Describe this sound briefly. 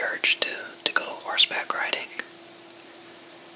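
A person whispering in two stretches.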